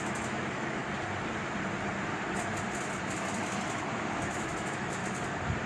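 Steady background hum and hiss, with a few faint light clicks and taps as a replacement CRT TV flyback transformer is handled and fitted against the holes of its circuit board.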